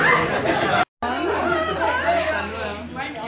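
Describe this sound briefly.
Indistinct chatter of several people talking over one another.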